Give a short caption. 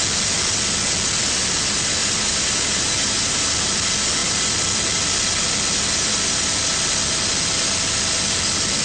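Helicopter in flight heard from inside the cabin: loud, steady engine and rotor noise with a thin, constant whine above it.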